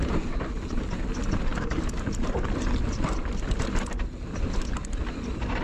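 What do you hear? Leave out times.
Mountain bike riding down a rocky, chunky trail: tyres on rock and the bike rattling with many quick clicks and knocks.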